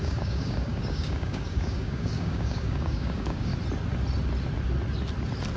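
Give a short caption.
Outdoor ambience.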